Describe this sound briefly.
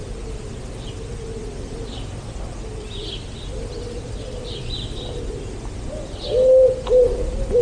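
Dawn chorus: small songbirds calling in short high chirps throughout.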